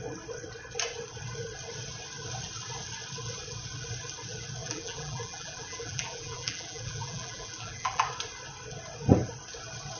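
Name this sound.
frying food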